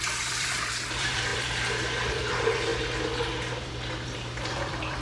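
Warm milk poured in a steady stream from a metal pot into an Instant Pot's metal inner liner.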